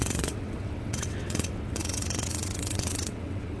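Small body chasing hammer tapping rapidly on a thin stainless steel cone held over an anvil horn, in quick runs of light strikes with short pauses, shrinking the metal to close up the cone's seam ends.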